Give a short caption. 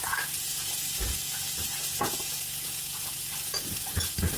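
Sliced onions sizzling in a nonstick frying pan, with a few sharp clicks of the plastic spatula against the pan.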